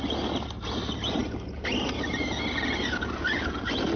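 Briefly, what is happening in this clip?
ARRMA Big Rock 6S RC monster truck's brushless motor and drivetrain whining. The pitch rises and falls with throttle as the truck drifts, over the noise of its tyres spraying loose dirt.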